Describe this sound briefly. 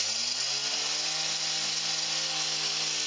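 Two-stroke gas-powered cut-off saw with a blade cutting into concrete.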